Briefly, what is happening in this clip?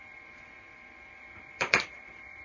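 Several sharp clicks and light knocks of small metal parts being picked up and set down on a workbench.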